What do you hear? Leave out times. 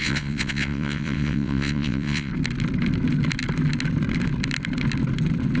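Bicycle ridden fast down a rough dirt trail, heard from a mounted action camera: steady rumble of wind and tyre noise, with many quick rattles and knocks from the bike and mount over bumps.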